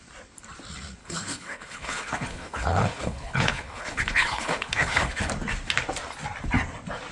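Dogs play-wrestling: panting and scuffling, with soft thumps of bodies. It grows louder about two and a half seconds in, with one sharper bump near the end.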